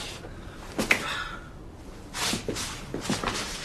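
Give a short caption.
A quiet room with a few soft footsteps and brief rustles of movement.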